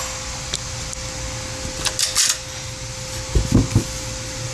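Marlin 1894 lever-action rifle being handled: a few light clicks, a cluster of sharper clicks about two seconds in, and a couple of dull knocks a second and a half later, over a steady hum.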